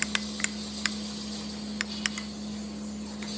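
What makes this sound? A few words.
spoon and bowl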